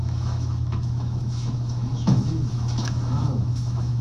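Steady low hum of room background, with faint voices in the distance and a couple of light knocks.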